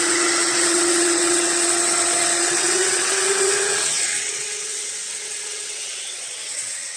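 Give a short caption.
Handheld trim router with a bearing-guided roundover bit cutting along a plywood edge, a loud steady high whine with cutting hiss.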